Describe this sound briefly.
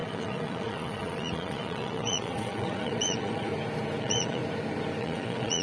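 Newly hatched quail chicks peeping.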